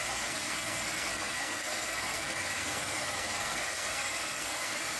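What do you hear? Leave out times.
Tramontina 10.8 V cordless drill/driver running steadily under heavy load as a 20 mm spade bit bores into a thick, rough timber beam, its motor giving a steady whine over the noise of the cutting.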